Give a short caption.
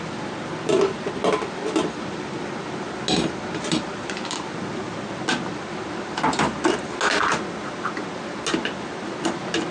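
Kitchen utensils handled on a counter: a steel jug, glasses and a plastic jar knocking and clinking as they are picked up, poured from and set down. Irregular single knocks.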